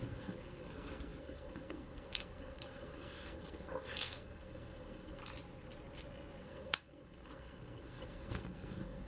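A dagger's steel blade sliding into a leather sheath with a short scrape about four seconds in, then a single sharp click as the sheath's press-stud retaining strap is snapped shut. Light handling taps and rustles come before it.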